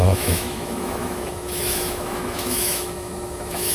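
Potter's wheel spinning with a steady hum, a short high swish repeating about once a second as wet clay turns under the potter's hands.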